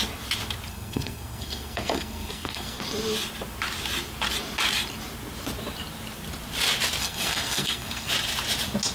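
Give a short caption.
A person eating close to the microphone: crunching and chewing food.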